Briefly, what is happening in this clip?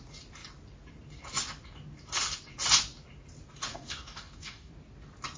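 A person eating instant noodles close to the microphone: a run of short, irregular wet chewing and mouth sounds.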